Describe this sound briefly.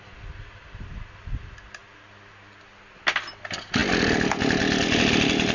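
A few brief knocks and handling sounds.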